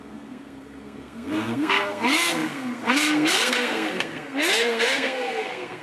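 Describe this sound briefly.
Ferrari V8 idling.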